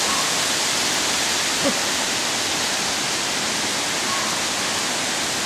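Steady, even hiss of outdoor background noise, with one short faint sound about one and a half seconds in.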